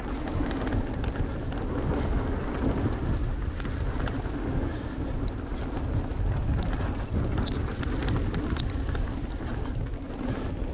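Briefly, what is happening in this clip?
Mountain bike riding down a dirt trail: a continuous rumble of tyres on dirt and the bike rattling and knocking over bumps, with wind rushing on the camera microphone.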